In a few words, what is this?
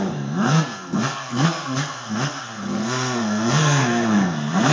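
dirt bike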